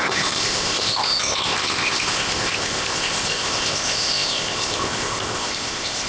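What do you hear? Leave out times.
Liquid poured from a plastic jug into plastic bottles, in two pours.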